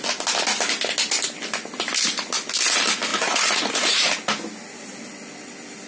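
Crinkling and rustling of a plastic retail bag as it is handled and opened and a soft black phone case is pulled out of it, stopping about four and a half seconds in.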